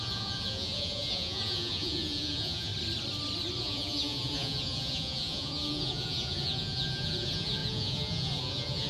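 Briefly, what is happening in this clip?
A large crowd of baby chicks peeping all at once.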